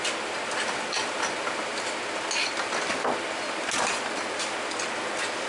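A metal fork clinking and scraping against a ceramic baking dish as cooked potatoes are crushed up, in irregular light taps with sharper clinks just over two and a half and about three and a half seconds in. A steady hiss lies underneath.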